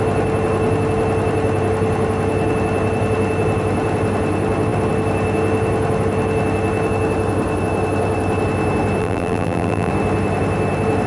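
Hoover front-loading washing machine running with its drum full of suds, a steady motor whine over drum rumble: a suds lock, where too much foam holds back the spin. The pitch dips slightly near the end.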